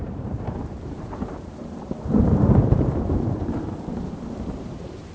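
Steady rain with a roll of thunder that swells about two seconds in and slowly dies away.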